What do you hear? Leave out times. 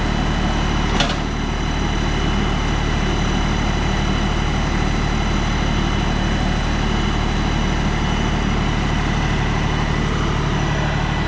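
42 hp LS compact tractor's diesel engine idling steadily.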